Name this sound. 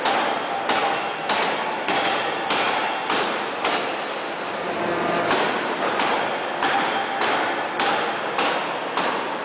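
forging hammer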